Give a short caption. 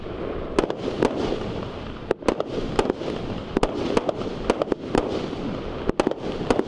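Geisha Pyrorebels 'Wild Geisha' consumer fireworks cake (multi-shot battery) firing.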